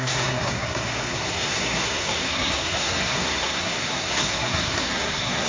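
Roll garbage bag making machine running: a steady mechanical clatter of its rollers, sealing and cutting stations, with a faint steady hum and a few sharp clicks.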